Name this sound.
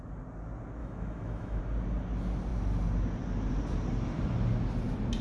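fishing rod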